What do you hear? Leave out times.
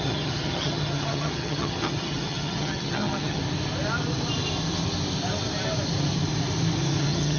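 Steady hiss of the tea stall's burners and steaming pans of milk tea.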